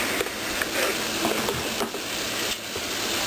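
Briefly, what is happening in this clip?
Chef's knife chopping bell peppers into strips on a wooden cutting board.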